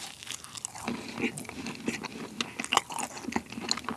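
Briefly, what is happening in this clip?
Close-miked biting and chewing of a matcha latte macaron with a thick cream filling. After a quiet start.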